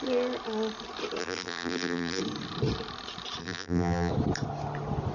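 Small objects shifted about in a drawer, with a faint voice, then a steady low hum with one sharp click about four and a half seconds in.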